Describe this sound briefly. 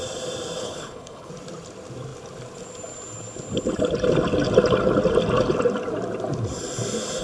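Scuba diver breathing through a regulator underwater: short hissing inhalations alternate with longer spells of bubbling exhaled air, in a slow repeating cycle.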